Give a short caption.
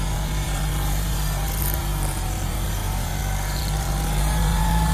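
Modified UAZ off-road truck's engine running steadily under load as it crawls through loose, dug-up soil.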